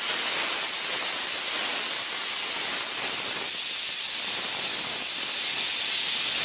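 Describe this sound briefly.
Hypertherm Powermax 45 air plasma cutter arc cutting through 1-inch steel plate: a loud, steady hiss of the plasma jet.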